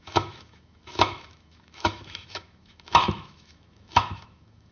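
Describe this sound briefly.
Chef's knife chopping a red chili pepper on a wooden cutting board.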